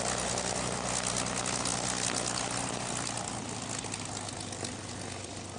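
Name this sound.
aircraft engine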